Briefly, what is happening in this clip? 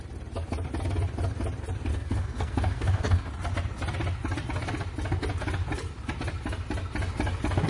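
1914 Holt 45 hp combine harvester engine running on its first run, its firing beats uneven and swelling in loudness.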